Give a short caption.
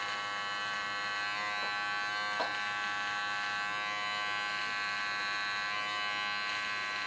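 Electric hair clippers fitted with a comb guard buzzing steadily while shaving the side of the head.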